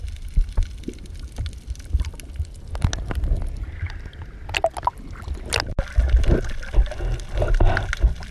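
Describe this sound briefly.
Water sloshing and bubbling around an underwater camera, heard muffled through its housing.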